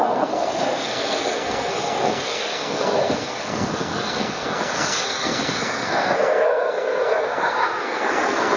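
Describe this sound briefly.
Loud, continuous jet noise from an F/A-18F Super Hornet's twin General Electric F414 afterburning turbofans as the fighter flies overhead.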